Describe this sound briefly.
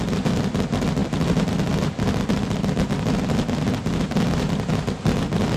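A continuous barrage of exploding firework rockets (Asturian voladores), the bangs so dense that they merge into one unbroken, loud rumble of crackling blasts with no pause.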